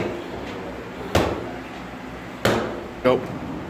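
Boxing gloves striking padded focus mitts in a jab drill: four sharp smacks, the first three spaced more than a second apart and the last following closely.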